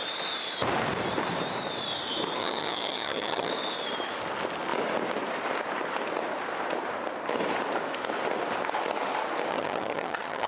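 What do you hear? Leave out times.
Dense, unbroken crackle and popping of many fireworks and firecrackers going off all over a city.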